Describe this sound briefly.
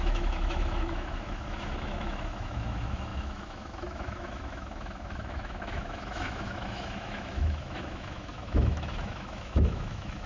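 A dump truck's diesel engine running, its rumble swelling and easing.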